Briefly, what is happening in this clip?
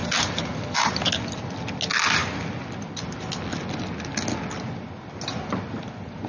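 Protective wrapping being pulled off a new handbag's gold chain strap: scattered crinkles, rips and rustles in two busier spells, with the metal chain clinking now and then.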